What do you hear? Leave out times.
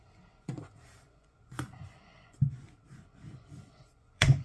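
Paratha dough being rolled out and handled on a kitchen countertop: irregular knocks and taps.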